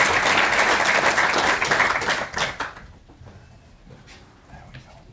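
Audience applauding, dense clapping that dies away about three seconds in. A few light knocks follow in the quieter room, one near the end.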